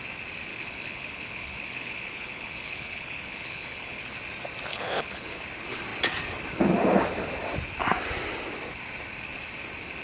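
Steady high insect chorus. About two thirds of the way through, close handling noises cut in: a sharp click, then a short rustling scrape and another brief rustle.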